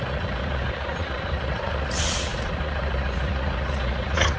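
Tourist road train's engine running with a steady low rumble, with a short hiss about two seconds in and another brief hiss near the end.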